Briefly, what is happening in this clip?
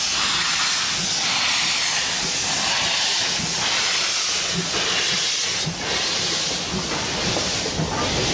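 C11 steam tank locomotive pulling away from a standstill, with a loud hiss of steam from its open cylinder drain cocks and rhythmic exhaust chuffs.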